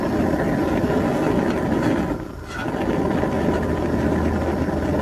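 Camp Chef Ranger 2 propane stove's three-ring burner, its orifice drilled out from 1.2 to 1.6 mm, burning at a high flame with a steady rushing sound and a low hum under it. The sound dips briefly about two and a half seconds in. The flame is still a little starved of air, so it is not burning cleanly.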